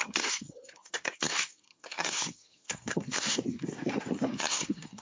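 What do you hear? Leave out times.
Cordless power driver working the bolts out of the steel chain-case housing of a kuliglig hand tractor.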